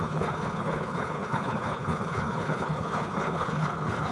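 Air-fed used-oil stove burner with a no-welding coupling-reducer nozzle, its flame and air feed making a loud, steady roar. It is burning strong even though its oil supply is used up.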